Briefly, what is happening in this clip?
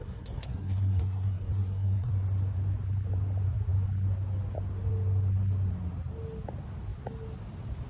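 Northern cardinal nestlings chirping loudly.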